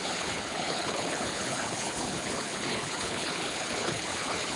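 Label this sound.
wind and water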